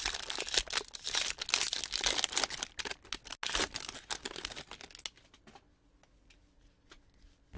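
Foil wrapper of a baseball card pack being torn open and crinkled by hand, for about five and a half seconds, then only fainter, scattered light clicks.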